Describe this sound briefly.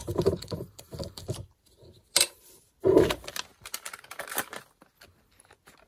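Cotton-gloved hands handling a small glass whisky bottle: a stretch of rubbing and crackling.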